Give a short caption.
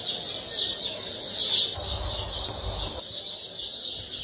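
A dense, continuous chorus of many small birds chirping.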